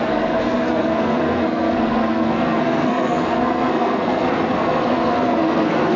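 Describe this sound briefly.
Class 55 Deltic diesel locomotive D9009 running on its two Napier Deltic two-stroke engines as it approaches along the platform road.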